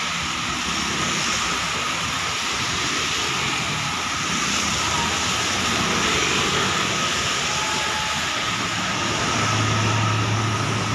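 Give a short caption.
Dense road traffic (motorcycles, cars and trucks) passing on a wet road.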